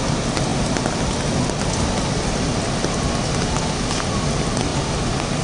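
Steady rushing noise of a large waterfall under light rain, with a few scattered tick-like drops.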